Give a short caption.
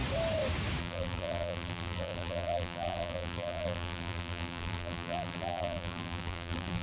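Spotted dove cooing.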